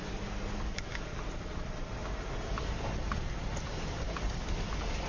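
A 4x4's engine and tyres heard from inside the cab, driving up a rough gravel mountain road: a steady low rumble with scattered small clicks and rattles.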